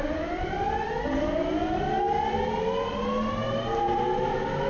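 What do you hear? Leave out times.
Tokyo Waterfront Area Rapid Transit 70-000 series train (un-renewed car) accelerating away from a station, heard from inside the car. Its original VVVF inverter and traction motors whine, the pitch rising, dropping back and climbing again several times, over a low running rumble.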